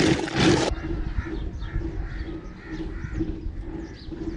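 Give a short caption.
A motorcycle engine running steadily.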